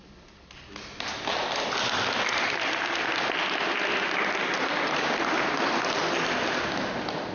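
A crowd of schoolchildren applauding, starting about half a second in and fading near the end.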